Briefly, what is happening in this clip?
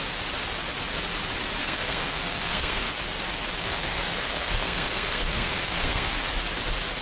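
Steady hiss of recording noise with no speech, broken by a few faint short pops now and then.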